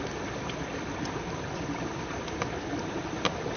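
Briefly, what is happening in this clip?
Stream water running steadily.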